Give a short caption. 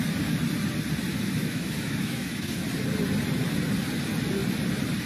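Steady loud noise of a heavy tropical downpour, with a deep rumble under the hiss of the rain.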